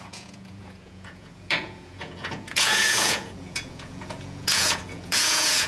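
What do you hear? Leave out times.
Cordless power ratchet spinning out 12 mm bracket bolts in several short bursts, with clicks and clinks between them.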